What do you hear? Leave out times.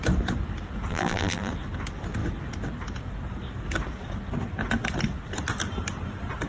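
Irregular plastic clicks and taps as the louver slats of a Mercedes W166 ML/GL rear AC vent grille are snapped into the housing by hand and with a small flat screwdriver.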